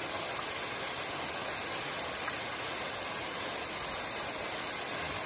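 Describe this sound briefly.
Waterfall rushing steadily: an even, unbroken hiss of falling and splashing water.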